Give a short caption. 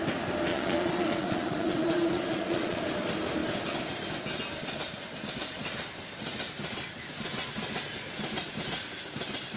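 Heavy freight train of open gondola wagons rolling past behind 2ES5K Ermak electric locomotives: steady rumble and clatter of the wheels on the rails.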